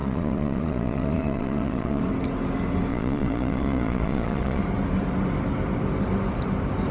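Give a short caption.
Interior running noise of a Transperth B-series electric multiple unit (Bombardier/Downer) at speed: a steady rumble of wheels on rails with faint whining tones from the traction drive that drift slowly upward.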